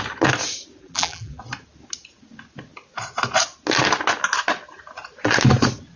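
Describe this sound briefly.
Irregular plastic clicks and knocks as a pencil is pushed into an X-ACTO Mighty Mite electric pencil sharpener and the sharpener is handled, with no motor running. The sharpener will not start, which the owner thinks is its safety switch.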